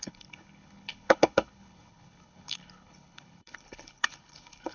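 Raw minced pork mixture being squished and worked by hand and with a wooden spatula in a metal bowl, with a few sharp clicks and knocks, the loudest a quick cluster about one and a half seconds in. A faint low hum lies underneath and stops partway through.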